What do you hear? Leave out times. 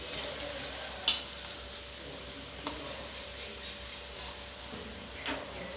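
Wontons deep-frying in oil in a stainless steel wok: a steady sizzling hiss that slowly eases, with about seven sharp clinks of the metal spatula against the wok as they are stirred.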